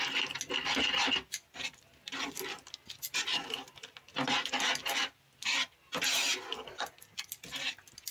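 Spatula stirring thick cooked saag (mustard greens) in a wide pan, scraping through the paste and along the pan in irregular strokes, a few of them longer and louder, as fried masala is mixed into the greens.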